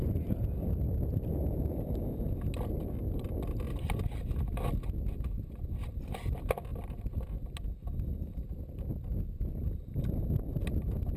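Steady low rumble of wind buffeting the mast-mounted GoPro's microphone, with a few scattered sharp clicks and knocks from handling the rod and gear in the middle of the stretch.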